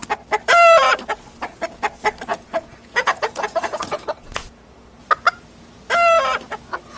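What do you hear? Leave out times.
A chicken clucking in short separate notes, with two longer, drawn-out squawking calls.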